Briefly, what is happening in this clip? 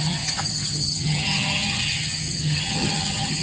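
Frogs calling in a repeated series.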